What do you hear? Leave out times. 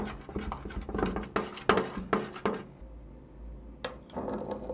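Thin metal whisk stirring honey into water in a clear container.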